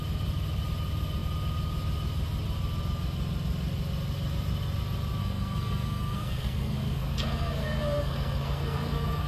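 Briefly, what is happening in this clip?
Rock-crawling 3rd gen Toyota 4Runner on one-ton axles working its way up a ledge: the engine runs steadily under load.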